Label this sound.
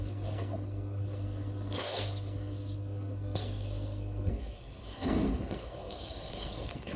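sneeze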